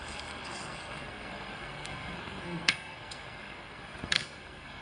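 White plastic spoon and fork clicking against the plate and plastic wrapping while picking at fish, a few sharp clicks in the second half, over a steady background noise.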